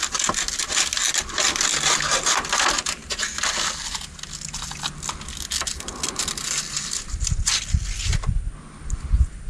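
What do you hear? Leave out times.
Crinkling and rustling handling noise in two long spells.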